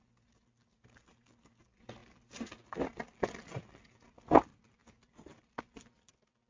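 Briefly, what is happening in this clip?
Foil wrapper of a trading-card pack being torn open and crinkled by hand: faint, scattered crackles.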